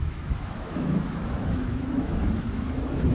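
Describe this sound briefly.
Street traffic noise with wind buffeting the microphone as the camera is carried along the pavement, and indistinct voices in the background.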